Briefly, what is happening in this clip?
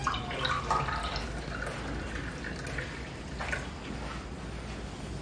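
A drink is poured from a plastic pitcher into a drinking glass: a faint trickle with small clicks.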